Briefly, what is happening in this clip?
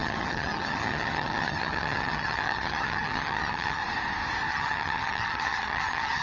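Dense, unbroken honking of thousands of snow geese as a huge flock takes off together, with a low rush beneath the calls.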